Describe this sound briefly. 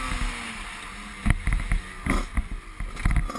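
Husqvarna motocross bike engine revving up and down as it is ridden on a dirt track.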